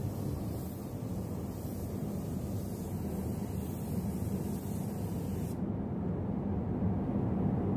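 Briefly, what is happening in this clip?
Gravity-feed spray gun hissing as it lays a thin colour coat of paint.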